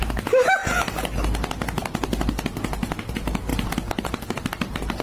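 A cat held close to the microphone purring loudly, a fast even rattle with a deep rumble under it, with a short meow about half a second in.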